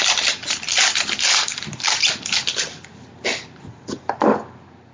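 Rustling and crinkling of wrapping as a trading-card booklet is unwrapped by hand, for about three seconds. Then a few light clicks and taps as the card is handled, the sharpest about four and a half seconds in.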